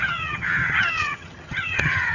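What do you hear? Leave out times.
Birds calling.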